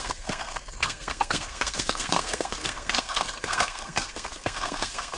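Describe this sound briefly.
Hooves of several ridden horses clopping on a stony trail.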